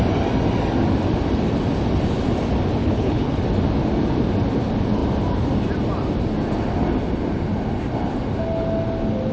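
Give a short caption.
Passenger coaches of a departing Intercity train rolling past and away through an underground station, a steady rumble of wheels on track that slowly fades as the train pulls out.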